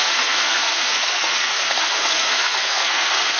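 Water gushing steadily out of a concrete tank outlet and splashing down onto coffee beans and a wooden board frame in a coffee wet mill's washing channel. A voice starts just before the end.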